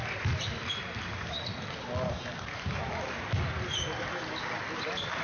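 A table tennis rally: the celluloid ball is struck by bats and bounces on the table, giving a run of short, sharp clicks spaced irregularly a fraction of a second to a second apart.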